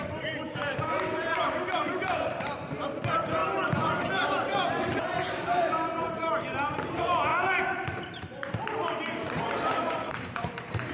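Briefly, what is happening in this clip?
Basketballs bouncing on a hardwood gym floor, with many overlapping voices in a large gym. The sound grows louder and busier.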